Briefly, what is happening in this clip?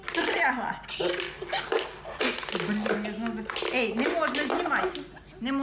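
Klask board game in fast play: the ball and strikers clicking and knocking rapidly against the board and its wooden rim, over laughter and voices.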